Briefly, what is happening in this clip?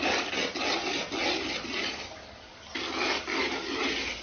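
Metal ladle stirring and scraping a thick, bubbling mixture of ground green gram in jaggery syrup in a clay pot, a dense crackling, scraping noise as the moong dal halwa thickens toward the halwa stage.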